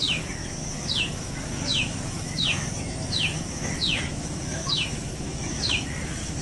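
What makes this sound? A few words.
bird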